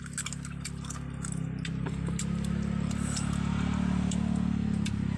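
A low engine hum that swells louder over the middle few seconds, with crisp crunching as unripe green mango is bitten and chewed.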